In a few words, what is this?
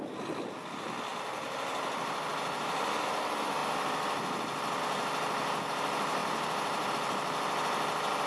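truck engine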